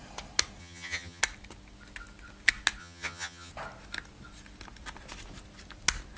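Scattered light clicks and knocks of hard plastic parts being handled: a Dyson DC07 clutch assembly being turned over in the hands while its new belt is held in place.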